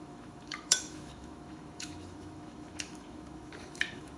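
A person eating rice-noodle soup with chopsticks and a spoon: a sharp click of a utensil on the bowl about a second in, a few faint clicks, then a short slurp of noodles near the end.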